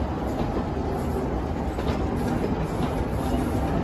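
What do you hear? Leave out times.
A train hauled by Class 33 diesel locomotive 33002 rolling slowly past, the coaches' wheels clicking over rail joints at irregular intervals, with a low steady drone coming and going.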